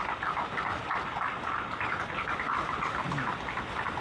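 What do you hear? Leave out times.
Audience applauding, with many separate hand claps heard.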